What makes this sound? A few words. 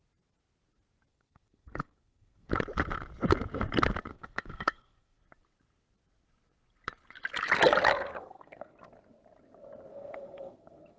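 snorkeler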